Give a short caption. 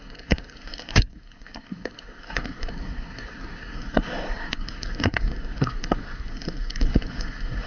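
Sea water sloshing against a camera held at the surface, with many sharp, irregular slaps and clicks as small waves hit it, over a muffled hiss.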